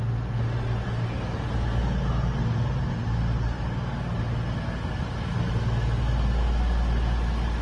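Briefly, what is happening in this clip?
CrossCountry Voyager diesel train's underfloor engines running at the platform.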